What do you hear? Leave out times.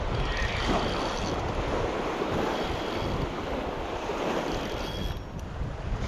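Choppy lake water lapping and washing over weedy shallows at the shore in irregular surges, with strong wind buffeting the microphone.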